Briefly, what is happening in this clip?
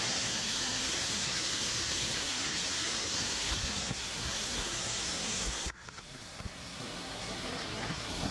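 Steady, loud rush of a waterfall and a fast-flowing stream.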